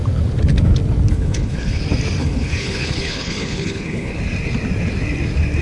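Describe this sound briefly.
Wind rumbling on the microphone over water sloshing around a small boat.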